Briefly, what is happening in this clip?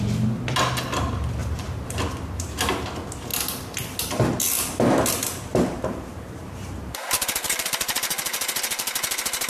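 Hand tools working on a car's front suspension while a new stabilizer link is fitted to the strut: scattered metallic clinks and knocks.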